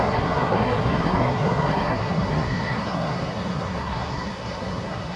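Boeing 747-400 jet engines running: a steady rumble with a thin high whine on top, slowly growing fainter.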